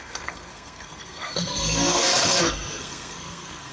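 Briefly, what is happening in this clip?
Renault Duster's engine running.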